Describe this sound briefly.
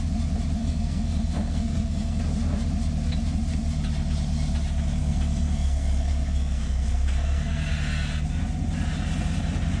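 Early Ford Bronco's engine running steadily at low revs as the truck crawls over rock.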